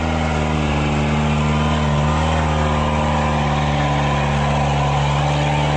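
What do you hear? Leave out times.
Kubota 55 hp tractor's four-cylinder diesel engine working hard and steady under heavy load, dragging a trailer heaped with soil through soft ploughed ground; the pitch holds nearly level, with only slow small shifts.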